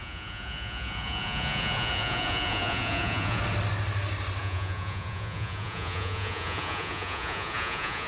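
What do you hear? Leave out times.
A freight train passing, headed by four NR and AN class diesel-electric locomotives.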